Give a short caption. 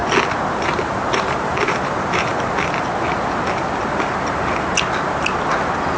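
A person biting into and chewing a crisp Jolo chip.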